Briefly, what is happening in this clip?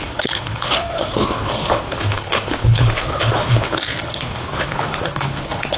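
A person chewing mouthfuls of a soft white-bread veg sandwich: many short wet mouth clicks and smacks, with a few dull low thumps.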